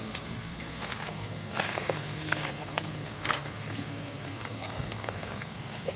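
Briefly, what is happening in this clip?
Night insects, crickets or katydids, trilling in one steady high-pitched chorus, with a few faint clicks.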